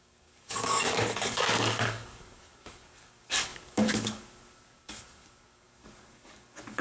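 Handling noise on a wooden tabletop: a cluster of knocks and scrapes about half a second in, then a few separate sharp knocks as a stainless steel ruler and a paper plate of turkey are moved about.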